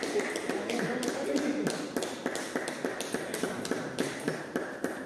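Table tennis balls clicking off bats and tables in quick, overlapping taps from rallies at several tables, over a steady background hum of the hall.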